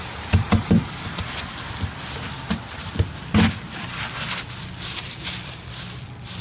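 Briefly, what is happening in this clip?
Gloved hand scooping, scraping and packing snow.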